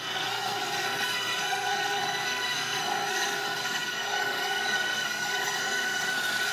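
Ryobi 9-inch bandsaw cutting through a wooden board: a steady motor whine with the blade rasping through the wood, the cut going through cleanly.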